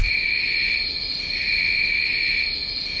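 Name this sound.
insect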